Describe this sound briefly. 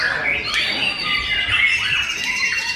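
White-rumped shamas singing, several at once, in fast overlapping phrases, trills and chips.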